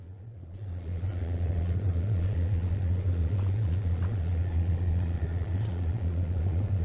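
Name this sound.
wind noise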